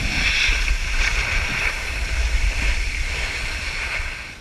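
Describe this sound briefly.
Skis hissing and scraping over packed snow during a downhill run, with wind rumbling on the microphone.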